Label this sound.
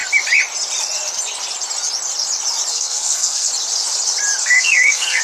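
birds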